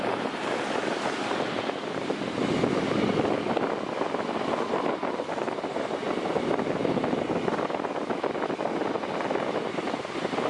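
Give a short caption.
A long passenger train passing on electrified track.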